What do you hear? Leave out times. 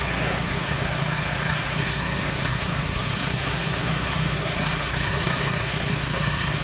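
Small gasoline engine of a walk-behind powered tiller running steadily under load as its tines work the soil.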